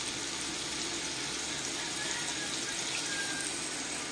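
Ensabi greens simmering in a little liquid in a wok: a faint, steady bubbling sizzle.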